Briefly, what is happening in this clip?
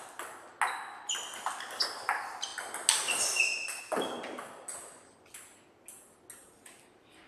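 Table tennis ball being hit back and forth in two rallies: quick sharp clicks of the celluloid-plastic ball on the rubber bats and on the table.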